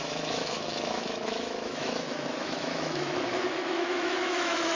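Audi R15 TDI race car's turbodiesel V10 running as the car leaves its pit stop. The engine note grows stronger about three and a half seconds in as it pulls away.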